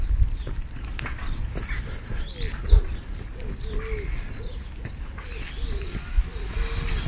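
Birdsong from the hedgerow: a small songbird's quick runs of high, falling notes, heard twice, over a lower call repeated several times.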